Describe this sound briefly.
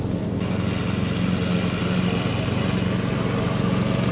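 Honda-engined A-POWER self-propelled petrol lawn mower running steadily while mowing grass.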